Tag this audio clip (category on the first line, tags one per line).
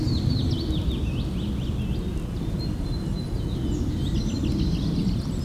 Soundscapes > Nature
ambience
birds
field
morning
nature
recording